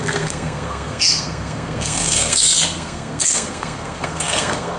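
Potting soil rustling and scraping under hands as it is scooped from a plastic tub and packed into a plastic plant pot. It comes as several short hissy bursts, the longest and loudest about two and a half seconds in.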